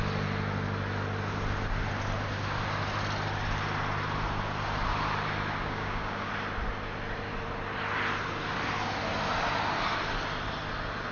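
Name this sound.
engine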